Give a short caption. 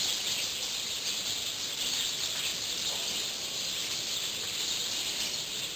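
Dense chorus of many small wild birds chirping and twittering together in a tree, a constant high-pitched chatter without pause.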